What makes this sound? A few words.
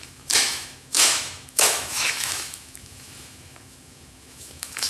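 slime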